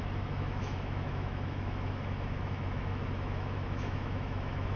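Semi truck's diesel engine idling with a steady low hum.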